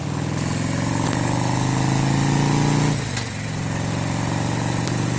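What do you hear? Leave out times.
Harley-Davidson touring motorcycle's V-twin engine pulling under way, heard from on the bike over wind rush.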